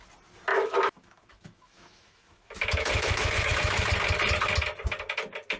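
Lombardini single-cylinder air-cooled diesel being started by hand: it turns over briskly for about two seconds with fast, even pulses, then slows through a few separate ticks and stops without keeping running. A short sound comes about half a second in.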